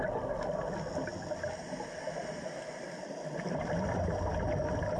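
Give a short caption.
Underwater sound on a scuba dive: a steady drone with surges of bubbling and gurgling, typical of a diver's regulator exhaust.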